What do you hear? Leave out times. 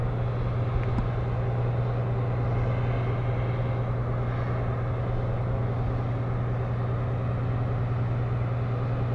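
Heavy machinery running with a steady low hum under a constant wash of mechanical noise.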